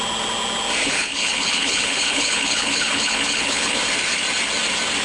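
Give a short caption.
Small metal lathe running, its spindle turning a mandrel with a bronze blank.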